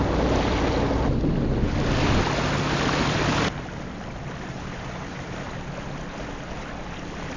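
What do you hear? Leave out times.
Sailboat's inboard diesel engine running steadily under way, a low hum over wind and water noise.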